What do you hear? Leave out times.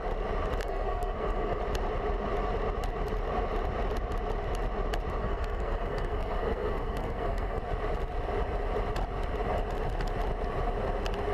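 Steady rush of wind and tyre noise on a road bike's handlebar-mounted camera while riding along a paved road, with faint scattered clicks and rattles from road bumps.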